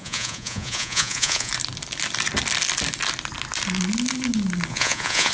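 Crinkling of a shiny glitter packet as it is squeezed and shaken to pour glitter out, a dense run of rapid crackles throughout.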